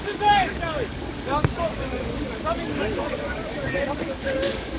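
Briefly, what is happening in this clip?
Footballers' voices shouting calls to each other across the pitch.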